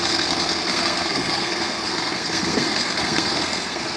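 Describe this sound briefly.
An engine running steadily at a constant speed.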